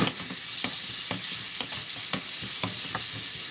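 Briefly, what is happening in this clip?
Sliced onions and carrots sizzling as they are stir-fried over high heat in a non-stick frying pan.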